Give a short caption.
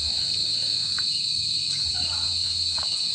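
Steady high-pitched trill of evening insects, with a few faint scattered ticks.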